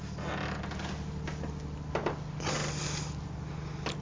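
Steady low hum of onboard machinery aboard a motor yacht, with a faint click about two seconds in and a brief hiss near the three-second mark.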